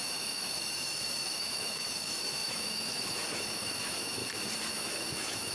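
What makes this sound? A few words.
insects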